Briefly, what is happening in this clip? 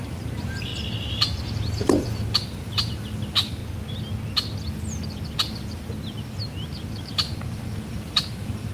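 Scattered sharp clicks and knocks, two of them much louder, over faint bird chirps.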